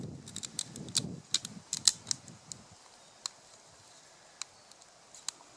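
Small sharp clicks and taps of a plastic aquarium float and a thin piece of soda-can aluminium being handled as the float's threaded stem is fitted through the hole. A rough rubbing opens it; the clicks come thick for about three seconds, then only a few, spaced out.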